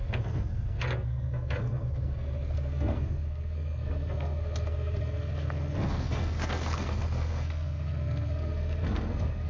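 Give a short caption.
Garbage truck running: a steady low engine rumble under a pitched mechanical whine, with scattered knocks and thumps.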